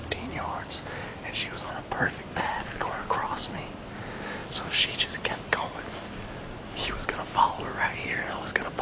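A man whispering, in short hushed phrases with hissing consonants.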